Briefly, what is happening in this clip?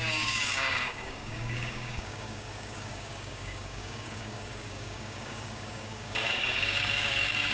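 Ford Mustang engine idling while the power steering pump whines with a wavering, pitched tone.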